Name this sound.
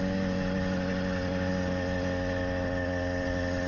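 motorized bicycle engine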